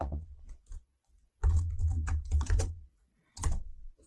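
Typing on a computer keyboard in short bursts: a few keystrokes, then a quicker run of keys about one and a half seconds in, and a last keystroke near the end.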